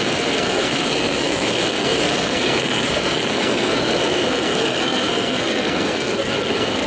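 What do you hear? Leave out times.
Motorcycle riding at road speed, heard through a bike-mounted action camera: steady wind rush over the camera with the engine running underneath, swelling and easing through the bends.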